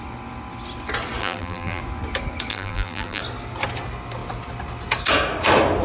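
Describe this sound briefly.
Metal clicks and knocks of a nut driver turning the screw of the sheet-metal strap that clamps an AC dual run capacitor can to its bracket.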